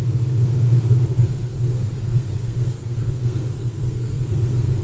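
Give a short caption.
Steady low road rumble inside the cabin of a Tesla electric car driving along a street: tyre and road noise, with no engine sound.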